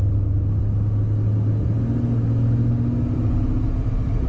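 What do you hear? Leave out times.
Duramax 6.6 L V8 turbodiesel pickup driving.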